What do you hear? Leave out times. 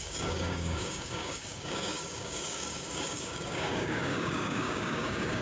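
Gas welding torch flame hissing steadily while welding steel.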